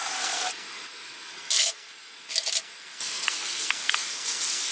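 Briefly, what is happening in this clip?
Metal camp cookware on an alcohol stove: pots, lids and utensils clinking and knocking in short strokes over a steady soft hiss.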